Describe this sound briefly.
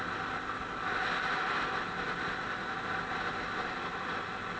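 Motorcycle engine running while riding, with wind rush.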